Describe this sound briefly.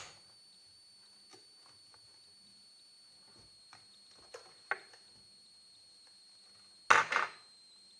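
Several sharp knocks and clunks of objects being handled and set down.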